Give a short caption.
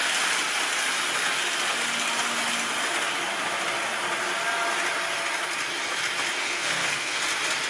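Model trains running on a layout: a steady whirring clatter of small motors and wheels on the track.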